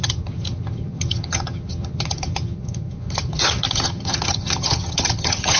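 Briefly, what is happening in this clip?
A foil trading-card pack wrapper is torn open and crinkled by hand.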